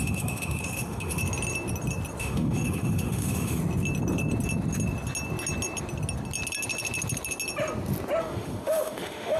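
A hunting dog barking in a run of about five short yelps, roughly half a second apart, in the last two seconds, giving voice as it trails rabbit scent. Before that, low rustling of movement through snowy brush.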